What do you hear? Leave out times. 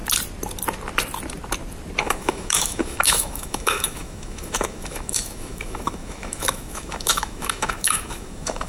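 Close-miked chewing of a mouthful of wet clay paste mixed with sandy clay, with many sharp crunchy clicks and wet mouth sounds.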